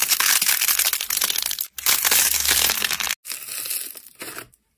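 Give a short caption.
Hands squeezing, stretching and kneading slime: wet squishing with dense, rapid crackling and popping of trapped air.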